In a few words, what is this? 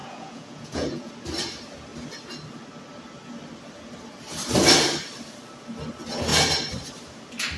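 bangs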